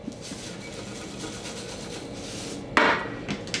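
Gluten-free breadcrumbs shaken from a canister onto raw chicken, a faint dry hiss lasting a couple of seconds. About three seconds in there is a sharp knock as the canister is set down on the glass tabletop.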